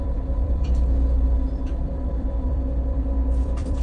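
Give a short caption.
Boat engine running with a steady low rumble and a constant hum. Sharp knocks cut through it.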